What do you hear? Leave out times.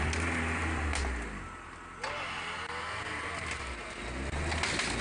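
Off-road SUV engine revving in repeated surges while crawling over rock and mud, with a rushing hiss that comes with the revs.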